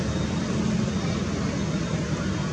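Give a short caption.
Steady low rumble of a Boeing 747-8F freighter's four GEnx-2B turbofan engines at taxi power, mixed with general airport background noise.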